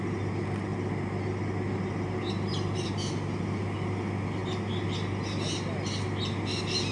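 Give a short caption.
Bird chirping.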